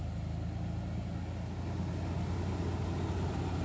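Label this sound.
pickup engine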